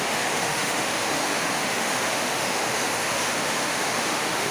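Heavy rain pouring down in a steady, even hiss, with water streaming off the edge of a roof.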